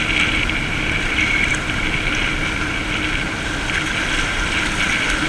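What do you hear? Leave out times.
Steady rush of fast, turbulent river water around a kayak running whitewater.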